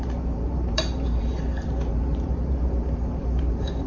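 Metal spoon clinking against a ceramic plate as it scoops molten chocolate cake: a sharp clink at the start and another about a second later, then a few faint ticks near the end, over a steady low hum.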